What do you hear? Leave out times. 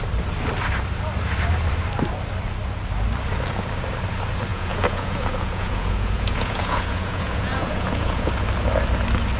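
A Jeep Wrangler's engine running low and steady as it creeps over rocks, with wind on the microphone.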